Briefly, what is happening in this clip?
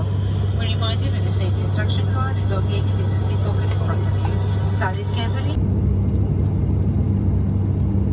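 ATR 72-600 turboprop, its Pratt & Whitney PW127 engines and six-blade propellers droning steadily at a low pitch, heard inside the cabin.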